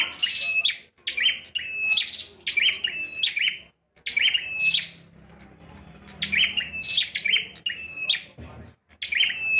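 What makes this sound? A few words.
prinia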